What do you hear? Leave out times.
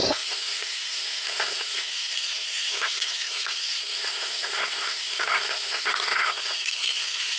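An old belt-driven electric drill press running steadily while drilling out a hole in a small steel part.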